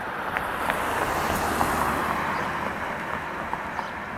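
A car driving past on the street, its tyre and road noise swelling to a peak about two seconds in and then fading away.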